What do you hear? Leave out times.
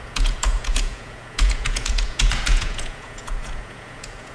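Typing on a computer keyboard: irregular runs of key clicks broken by short pauses, over a faint steady low hum.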